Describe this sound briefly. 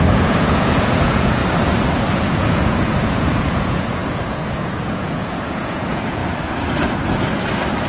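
Small sea waves surging and foaming among coastal rocks: a continuous wash of surf that swells and eases.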